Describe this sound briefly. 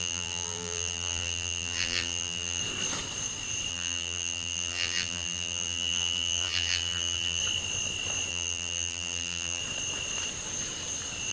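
Evening insect chorus: several steady high-pitched drones from insects such as katydids, crickets or cicadas.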